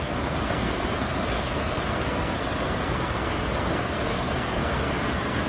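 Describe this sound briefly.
Steady rush of water from Lincoln Center's Revson Fountain, its rows of vertical jets splashing down into the basin.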